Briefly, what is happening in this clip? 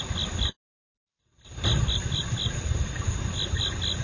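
Night insects calling: a fast, evenly pulsing high chirp over a steady, higher trill, with a low rumble beneath.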